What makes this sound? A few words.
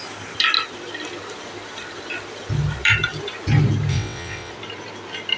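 marble run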